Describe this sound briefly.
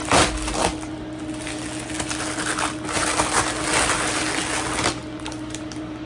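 Plastic bubble mailer being torn open and crinkled as its contents are pulled out.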